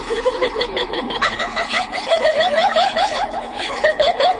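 High-pitched laughter: a quick run of short, rising 'ha' notes, several a second.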